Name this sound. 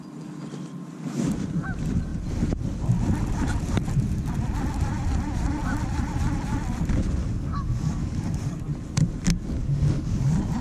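goose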